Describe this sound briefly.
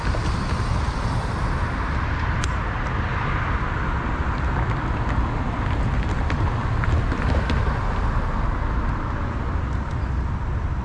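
Road traffic: cars driving across a railroad level crossing, a steady rumble of tyres and engines.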